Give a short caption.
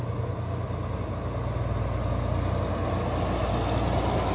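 DF200 diesel-electric locomotive passing with a container freight train.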